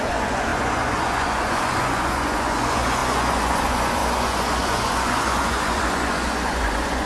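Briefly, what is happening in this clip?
Steady background hum of distant road traffic, no bird calls standing out.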